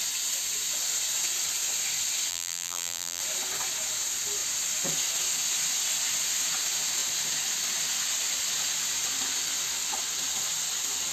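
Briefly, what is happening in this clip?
Spice-coated koi fish frying in hot soybean oil in a nonstick pan.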